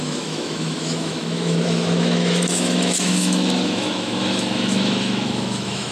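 A motor vehicle's engine running close by, its hum swelling over a couple of seconds and then slowly fading, as a car passing. A single sharp click a little past the middle.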